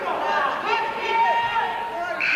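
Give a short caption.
Spectators' voices shouting.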